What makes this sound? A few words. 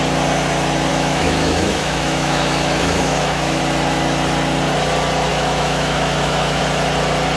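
polisher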